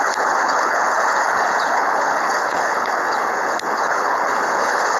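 Steady outdoor background noise, with five short sharp clicks scattered through it.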